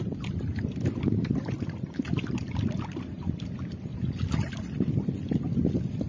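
Seawater sloshing and splashing around a person wading waist-deep beside a small boat, with water streaming from a scoop net as it is worked and lifted. Wind rumbles on the microphone throughout.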